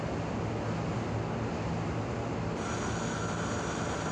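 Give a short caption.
Steady mechanical hum over a constant hiss.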